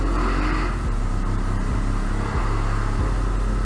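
ATV engine running under steady throttle while riding a rough trail, a loud low drone that shifts slightly in level a few times.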